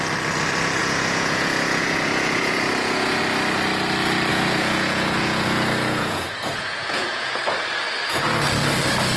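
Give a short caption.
Handheld electric demolition hammer chipping at a concrete beam overhead, a loud continuous hammering.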